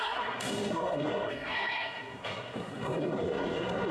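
A heavy thud on the wrestling ring about half a second in, among short, high-pitched shouts.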